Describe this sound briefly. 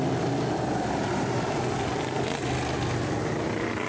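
Several racing lawn mower engines running hard at high revs as the mowers lap together.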